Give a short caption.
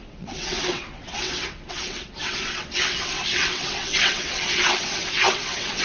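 Cow being milked by hand into a steel bucket.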